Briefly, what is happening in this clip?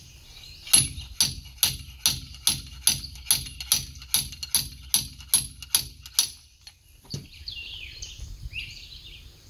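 Sharp metallic clicks from hand tools at work on a dump trailer's telescopic hydraulic ram.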